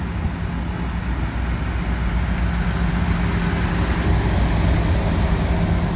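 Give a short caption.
Diesel locomotive approaching on the line and running past.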